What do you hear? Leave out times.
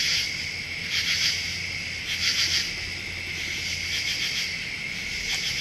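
Evening chorus of crickets and katydids.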